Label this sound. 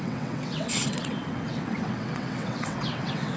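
outdoor ambience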